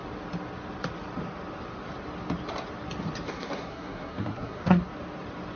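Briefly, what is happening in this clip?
Small knocks and clicks of a plastic grid mounting board being handled and turned over a plastic box.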